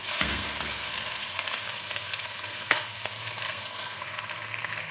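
Sliced okra frying in mustard oil in a metal pot: a steady sizzle, stirred with a steel spoon in the first second or so, with one sharp clink about three seconds in. The okra is still being fried until its slime cooks out.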